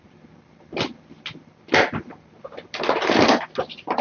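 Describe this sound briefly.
Kittens playing with toys: scattered light knocks, taps and scuffles.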